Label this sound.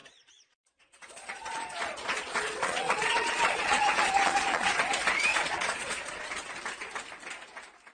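voices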